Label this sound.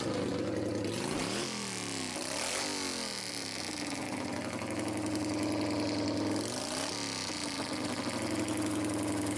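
motorcycle engine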